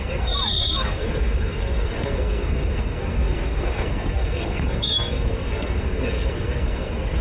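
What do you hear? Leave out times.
Beach volleyball rally: a few sharp slaps of hands striking the ball, spread across the rally, over a steady low rumble.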